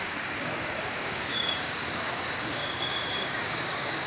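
Waterfall rushing steadily, a constant wash of falling water, with faint voices of people in the background.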